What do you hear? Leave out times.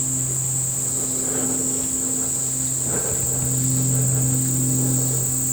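Steady high-pitched insect chorus, a constant shrill drone of crickets in summer woods.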